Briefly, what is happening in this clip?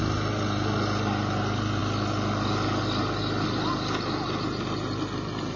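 Self-propelled walk-behind petrol lawn mower being pull-started after its primer bulb was pumped.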